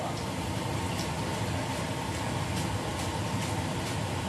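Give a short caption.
Steady low mechanical drone in a home kitchen.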